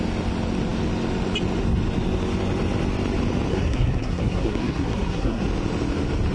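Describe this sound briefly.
Motorcycle cruising at a steady speed: wind rushing over the microphone, with the engine's steady drone underneath.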